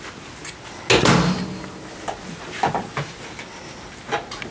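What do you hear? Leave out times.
Metal spoon stirring and scraping a thick melted chocolate, peanut butter and butter mixture in a plastic container, with scattered small clicks and scrapes.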